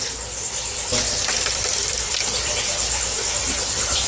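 Snake vibrating its tail rapidly against the glass of its enclosure: a faint, fast, dry rattling buzz that starts about a second in and lasts nearly three seconds. It is a defensive display that mimics a rattlesnake's rattle.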